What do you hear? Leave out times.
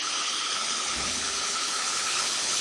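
Handheld angle grinder with a cutting disc running loud and steady as it cuts through the edge of a marble floor slab, with a high grinding hiss.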